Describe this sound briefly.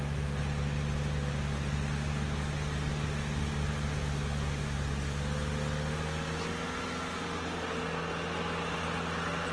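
Heavy snowplow's diesel engine running at a steady working note.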